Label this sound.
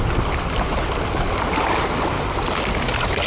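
wind and waves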